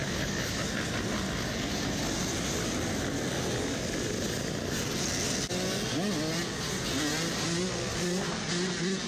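Many dirt bike engines running and revving together in a dense, loud mix. From about five and a half seconds in, one dirt bike's engine stands out, rising in pitch and dropping back several times as it accelerates through the gears.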